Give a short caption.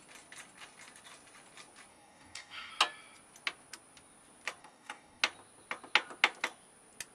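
Hand ratchet clicking in short, uneven strokes while loosening the side-step mounting bolts under a pickup.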